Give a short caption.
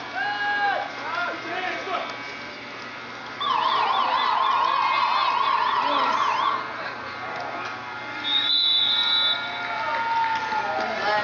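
Spectators' voices shouting and cheering at an outdoor football game.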